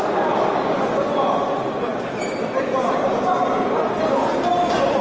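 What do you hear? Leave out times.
Spectators at a boxing match shouting and calling out over one another, echoing in a large hall, with a few sharp knocks among the voices.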